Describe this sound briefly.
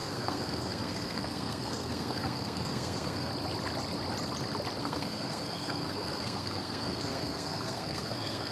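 Steady hiss with a thin, high-pitched whine held throughout, and no distinct events: background noise only.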